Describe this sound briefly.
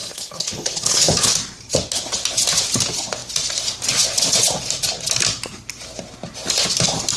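A small dog playing with a rubber puffer-fish ball toy.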